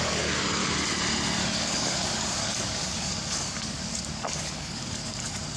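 A motor vehicle passing by, its engine note falling in pitch as it goes away and its hum fading over the next few seconds. A single short click about four seconds in.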